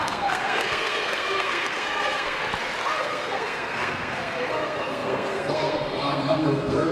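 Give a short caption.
Basketball bouncing on a hardwood gym floor, with players' and coaches' voices calling out and echoing through the gym.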